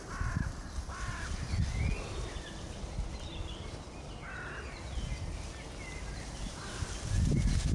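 A bird gives short, repeated calls, about one to two a second, with fainter small-bird chirps behind. Dull low thuds, most likely hooves of running lambs on the turf, come at the start and again near the end.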